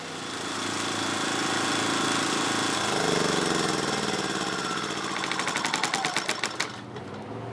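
Wen 56200i four-stroke inverter generator running, its engine speed shifting and then turning into a fast, even chugging before it cuts out about six and a half seconds in as it is switched off. A quieter steady hum remains.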